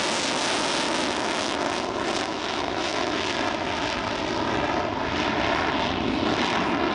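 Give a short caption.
Boeing EA-18G Growler's twin General Electric F414 turbofans in afterburner, a loud continuous jet roar as the jet climbs away.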